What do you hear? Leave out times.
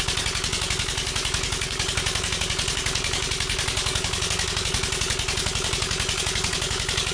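Lawn tractor's overhead-valve engine running with a rapid, even firing beat that holds at one low speed even at full throttle.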